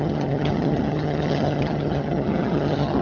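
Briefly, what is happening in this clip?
Wind buffeting the microphone and sea noise aboard a boat at sea: a steady rushing, heaviest in the low range.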